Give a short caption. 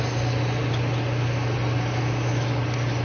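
A steady low hum, with a few faint light clicks and scrapes as a folding knife fitted with a clip-on plastic angle guide is handled and set against a whetstone.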